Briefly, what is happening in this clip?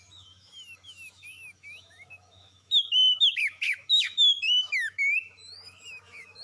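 Oriental magpie-robin (kacer) singing.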